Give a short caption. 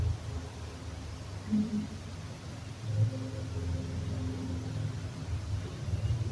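Low rumbling background noise from a phone voice recording in an empty building.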